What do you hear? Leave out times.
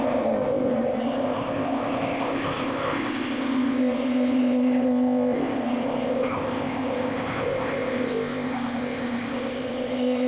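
Nissan Safari 4x4's engine revving hard while drifting on loose dirt.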